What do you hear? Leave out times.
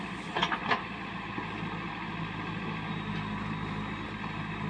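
Diesel engine of a JCB 3DX backhoe loader running steadily under hydraulic load as the backhoe arm digs soil, with a few sharp clanks of the bucket and arm.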